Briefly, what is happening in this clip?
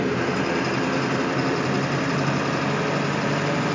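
Ford pickup truck's engine and road noise heard from inside the cab while driving slowly, towing a loaded trailer.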